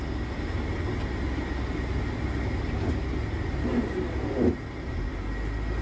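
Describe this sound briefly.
Truck engine and road noise heard inside the cab while driving slowly through traffic: a low rumble that swells and eases in stretches as the engine is put under load and let off. A couple of brief sharp sounds cut through it.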